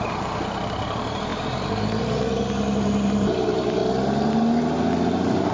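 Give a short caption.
Heavy diesel engines of a truck-mounted borewell drilling rig and its Doosan air compressor running loud under load, the engine note climbing slowly in pitch.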